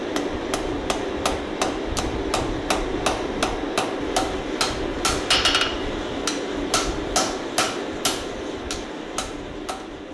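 Hand hammer striking a glowing twisted steel bar on an anvil: about three sharp, ringing blows a second over a steady rushing noise. The blows weaken and stop near the end.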